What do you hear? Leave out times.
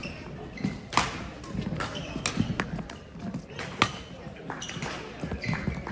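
Badminton singles rally in a sports hall: sharp racket-on-shuttlecock strikes and court shoes squeaking and slapping on the sports floor, over a murmur of voices in the hall.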